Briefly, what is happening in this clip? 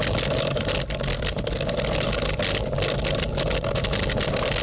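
Steady, loud rushing and rumbling of a dog-pulled dryland rig rolling over a dirt and grass track, with wind buffeting the microphone and many small knocks and rattles from the frame.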